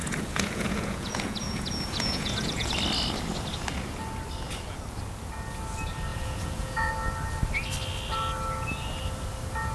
Montreal: Lachine Canal: la grande jetee - Lachine Canal: la grande jetee
Condensed from a soundwalk and ride to the end of the big jetty, formerly used for waiting cargo ships. It is now Parc Rene Levesque, an extension of the bicycle path to the mouth of the Lachine harbour, by the rapids.